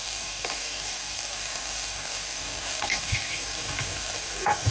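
Ghee sizzling softly as it melts in a hot frying pan, a steady light hiss, with a few sharp clicks, the loudest near the end.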